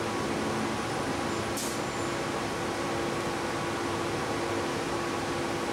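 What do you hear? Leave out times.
Steady drone inside a city transit bus standing with its engine idling and its ventilation fans running, with a few faint high clicks.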